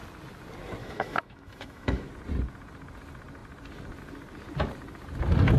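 Rummaging through dark wooden storage furniture: two sharp clicks a little after a second in and a couple of low knocks soon after, then near the end a low rumbling slide that swells as a piece of the furniture is pulled open.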